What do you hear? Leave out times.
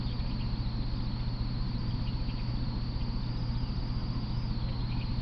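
No train passing: a steady low hum and a steady high whine, the trail camera's own recording noise, with faint scattered chirps.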